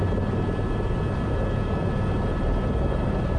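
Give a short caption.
Airbus H125 (AS350 B3e Esquilo) helicopter running steadily: a constant low drone from the rotor and single turboshaft engine, with a steady high whine on top.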